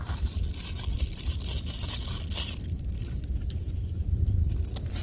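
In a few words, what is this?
plastic wrapper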